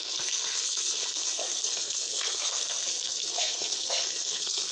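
Chicken pieces cooking in their own released juices in a pot on the stove: a steady sizzling hiss dotted with small crackles and pops.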